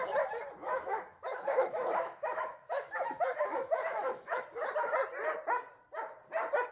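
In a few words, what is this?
dog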